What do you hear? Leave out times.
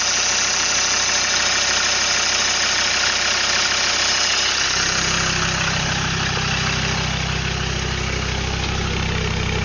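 Land Rover Discovery 2's Td5 five-cylinder turbodiesel idling evenly with no misfire on its new injector loom.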